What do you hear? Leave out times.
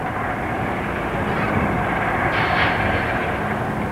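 British Rail Class 08 diesel shunter's English Electric six-cylinder engine running as the locomotive moves slowly over yard points.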